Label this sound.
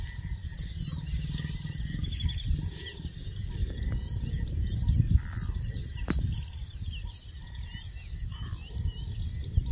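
bird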